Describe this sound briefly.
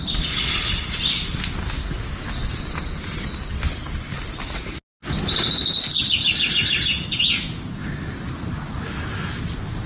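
Woodland songbirds singing: several short trills of high notes.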